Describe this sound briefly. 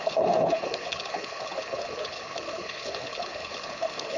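Underwater sound of a scuba diver breathing through a regulator.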